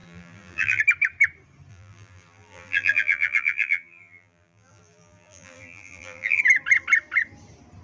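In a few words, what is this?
bulbul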